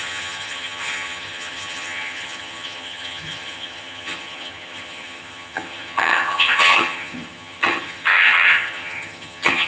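Wooden spatula stirring and scraping a thick shallot-and-coconut gravy in a nonstick pan over a low sizzle. In the second half come about five loud scraping strokes against the pan.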